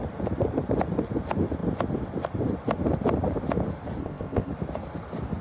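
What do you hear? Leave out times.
Steel cleaver chopping leafy greens on a plastic cutting board.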